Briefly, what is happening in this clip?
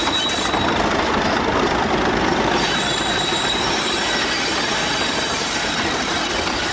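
Two British Rail Class 37 diesel locomotives working in multiple, their English Electric V12 engines running as they haul a train of hopper wagons slowly past, with the steady rumble of wheels on rail.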